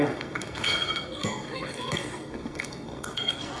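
Forks clicking against dinner plates as food is picked up: a handful of sharp, irregular clinks.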